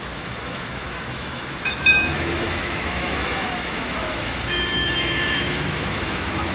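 A tram running with a steady low rumble. Two short ringing strikes, like the tram's warning bell, come at the very start and again about one and a half seconds in, the second the loudest. A steadier high-pitched ringing tone follows about four to five seconds in.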